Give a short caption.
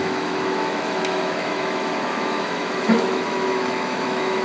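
Paper-feeding machine running, a steady motor hum with a couple of held tones.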